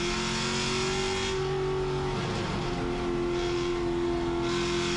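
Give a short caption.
Holden VY Commodore race car's engine under hard acceleration, heard from inside the cabin.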